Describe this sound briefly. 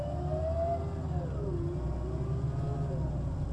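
MAN Lion's City NL 283 city bus, heard from inside.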